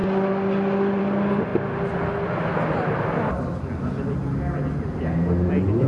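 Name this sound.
car engine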